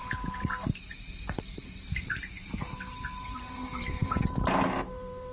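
Toilet-seat bidet nozzle spraying water into the bowl: a steady hiss with drips and splashes, a short louder rush of water about four and a half seconds in, and a faint steady tone that stops and starts.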